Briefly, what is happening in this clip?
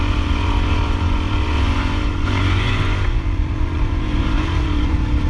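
Adventure motorcycle engine running under way, a steady drone with small rises and falls in revs and some rattle.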